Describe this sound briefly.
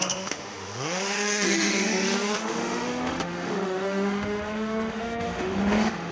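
Rally cars accelerating hard on a tarmac stage, their engines revving up and dropping back at each gear change, over and over as successive cars pass.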